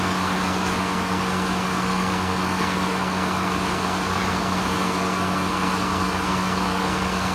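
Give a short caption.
Large circular sawmill running steadily, its engine and spinning blade giving an even, unchanging hum.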